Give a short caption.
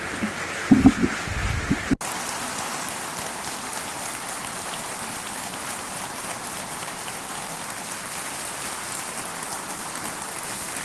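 Large audience applauding steadily, a long ovation of dense clapping.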